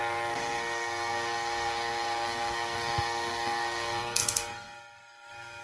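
Brushless cordless hair clipper running with a steady, quiet motor whine, held up to a sound level meter. The whine stops about four seconds in, with a few clicks, leaving only a faint low hum.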